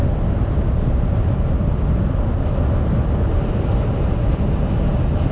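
Wind buffeting the microphone of a camera carried on a moving bicycle: a steady, loud, low rumble.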